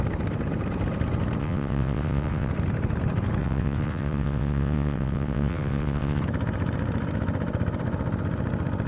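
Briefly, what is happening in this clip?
Kubota ZT-series walking tractor's single-cylinder diesel engine running steadily under load as its cage wheels churn through a flooded rice paddy, the tone shifting abruptly a few times.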